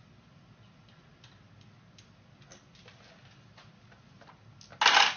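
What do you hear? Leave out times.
Metal tools and parts clinking while a motorcycle's front brake caliper is worked loose and lifted off the fork.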